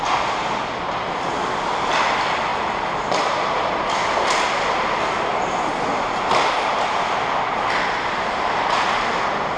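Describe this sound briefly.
Ice hockey play on an indoor rink.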